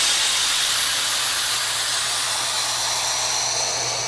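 Compressed air at about 78 psi hissing loudly out of a resin-casting pressure pot through its single small release valve, a steady high rushing hiss with a faint whistle in it, slowly getting quieter as the pot depressurizes.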